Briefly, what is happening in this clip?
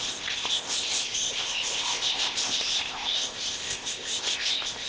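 Live catfish thrashing in a wet mesh net, a rapid patter of small wet slaps and clicks, over a steady high-pitched hiss.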